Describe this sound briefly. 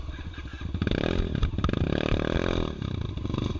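A 293 cc Honda XR Tornado single-cylinder dirt-bike engine, worked at low revs and repeatedly opened up sharply.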